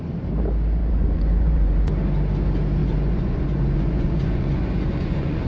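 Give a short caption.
Steady engine and tyre noise of a car driving on a highway, heard inside its cabin.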